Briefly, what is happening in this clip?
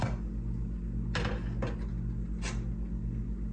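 Cooking and handling sounds: scattered knocks and clicks of a pan and its glass lid.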